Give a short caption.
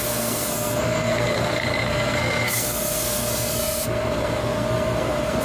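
Deep-hole drill boring a chrome-moly steel barrel blank under coolant: a steady hissing spray over a machine hum with a constant mid-pitched tone.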